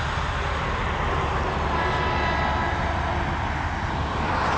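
GE B23-7 diesel locomotive approaching a grade crossing, its engine giving a steady low rumble, with its horn sounding for the crossing; the horn's chord comes through more clearly from about two seconds in.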